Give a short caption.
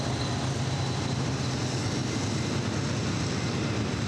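Double-stack intermodal container cars rolling past close by: a steady rumble and clatter of steel wheels on rail, with thin high wheel squeals now and then on the curve.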